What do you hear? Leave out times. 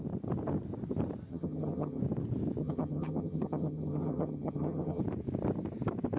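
Wind buffeting the microphone.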